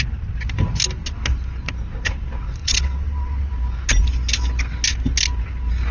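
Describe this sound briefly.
Ratchet and Torx bit socket clicking and clinking in short, irregular runs while working a bolt on the engine.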